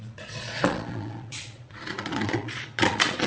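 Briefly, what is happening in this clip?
Scissors snipping through stiff chart paper in a run of quick cuts.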